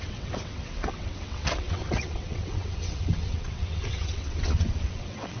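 Footsteps on concrete, a short tap roughly every half second, over a steady low rumble.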